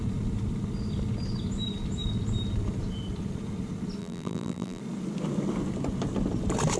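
Boat's outboard motor running with a steady low hum at trolling speed, with a few faint bird chirps in the first half. Near the end comes a short splash as a small northern pike is dropped back into the water.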